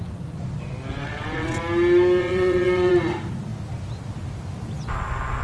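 A cow mooing once, one long call that rises slightly at the start and is then held for about two seconds before it stops.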